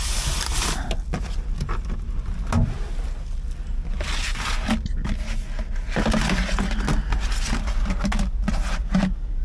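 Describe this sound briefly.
Kitchen handling in a small space.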